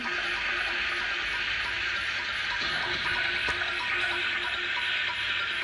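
A Sony SLV-XR9 VHS video cassette player running in play: a steady hiss with a faint, regular tick about three times a second.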